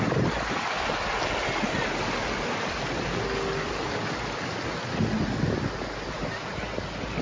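River water rushing and splashing over rocks in shallow rapids: a steady, unbroken rush.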